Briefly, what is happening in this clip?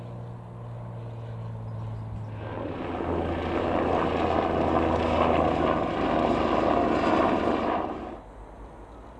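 Light single-engine propeller aircraft's piston engine droning steadily overhead.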